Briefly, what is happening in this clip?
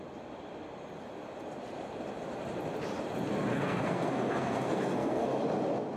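An MBTA Orange Line train of the older Hawker Siddeley 01200-series cars runs along the platform.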